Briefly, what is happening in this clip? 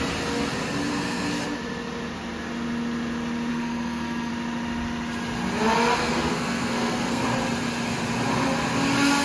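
Caterpillar MH3024 wheeled material handler's diesel engine and hydraulics running steadily, the note shifting in pitch as the boom moves.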